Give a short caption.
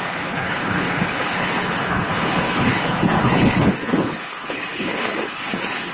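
Farm tractor pulling a grain cart drives past, its diesel engine running steadily and loud.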